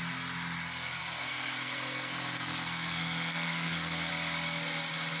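Cordless drill running at a steady speed, boring a long twist bit up through the wooden bottom of a kitchen wall cabinet: an even, unbroken whine that starts abruptly just after the beginning.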